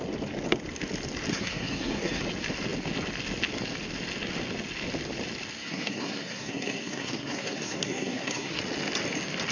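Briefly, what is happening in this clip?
Bicycle riding over a sandy gravel path: a steady crunch of tyres with occasional clicks and rattles.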